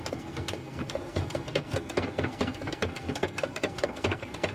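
A metal spoon beating fast against the inside of a metal tin as a food mixture is whisked, a steady run of clinks about five a second.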